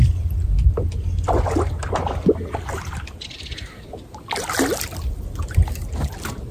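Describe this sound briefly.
A bass being reeled in and landed from a bass boat's deck.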